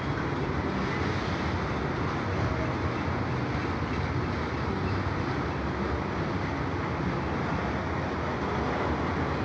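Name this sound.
freight train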